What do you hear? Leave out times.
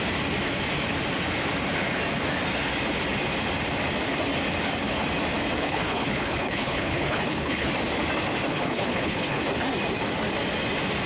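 Freight train's loaded flatcars rolling past: a loud, steady rumble and clatter of steel wheels on the rails.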